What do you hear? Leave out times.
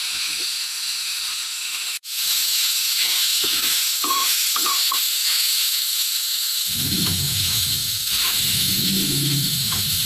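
Chicken pieces sizzling on a hot iron tawa, with light scrapes and taps as a metal spatula and fork chop them.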